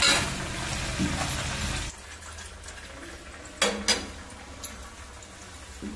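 Stuffed radish puri sizzling as it deep-fries in hot oil in an iron kadhai, with two sharp clinks of the slotted spoon on the pan at the start. The sizzle cuts off abruptly about two seconds in, and two knocks follow near the middle.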